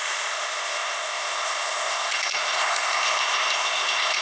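Steady hiss with a few light clicks as a soldering iron and a strip of LED tape are handled: a quick double tick about halfway through and one more near the end.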